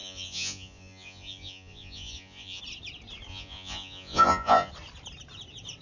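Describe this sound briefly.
A flock of barred Plymouth Rock chicks peeping constantly in quick, high calls.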